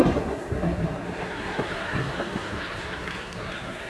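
A congregation in a large sanctuary applauding, with voices mixed in, loud at first and slowly dying away.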